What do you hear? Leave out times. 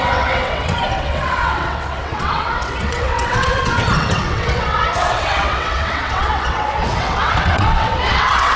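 A ball bouncing and thudding on a sports-hall floor during a children's ball game.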